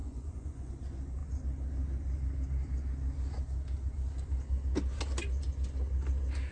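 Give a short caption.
Scania P380 truck's diesel engine idling steadily as a low rumble inside the cab.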